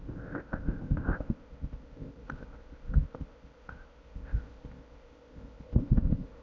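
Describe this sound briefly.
Handling noise from a handheld microphone carried by a walking person: irregular low bumps and rubbing.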